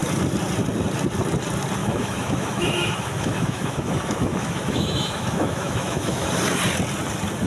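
Steady low rumble of a moving vehicle with wind buffeting the microphone. A brief high tone sounds about two and a half seconds in, and another about four and a half seconds in.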